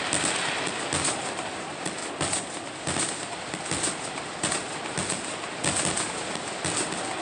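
Aerial firework shells bursting in quick succession, sharp bangs about twice a second over a steady rumble and crackle of the display.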